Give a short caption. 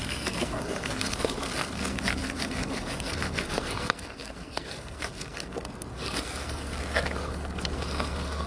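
Gloved hand wiggling a Mk1 Audi TT's plastic heater core hose coupler side to side and in and out to free it.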